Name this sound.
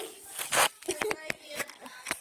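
voice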